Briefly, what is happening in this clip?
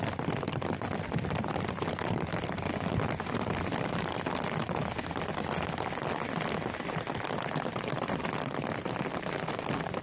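Steady rain pattering on hard ground and wet surfaces.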